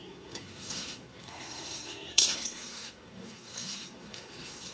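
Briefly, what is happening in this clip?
A hand kneads finely chopped cabbage with spice powders on a stainless steel plate. The wet shreds rustle and squish in repeated strokes.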